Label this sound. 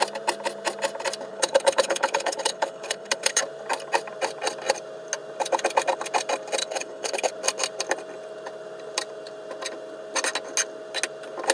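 knife chopping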